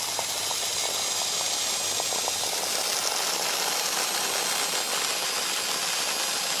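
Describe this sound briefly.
Rotary duct-cleaning brush spinning up suddenly with a steady hiss and faint scattered ticking.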